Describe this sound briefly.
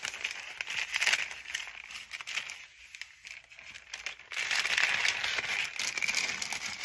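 Plastic bags and packets of medical supplies crinkling and rustling as they are handled and packed.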